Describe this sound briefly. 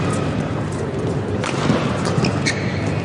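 Badminton rackets striking a shuttlecock in a fast doubles rally.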